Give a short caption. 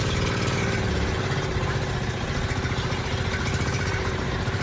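Engine of a motorized bamboo outrigger boat (bangka) running steadily and loudly.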